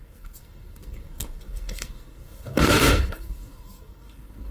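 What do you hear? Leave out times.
Glue-lined heat-shrink tubing being snipped to length.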